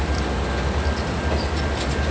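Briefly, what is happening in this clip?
Alaska Railroad passenger cars of the Denali Star rolling slowly past on the rails.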